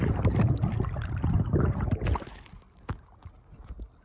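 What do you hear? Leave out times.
Water rushing and churning against a camera held underwater.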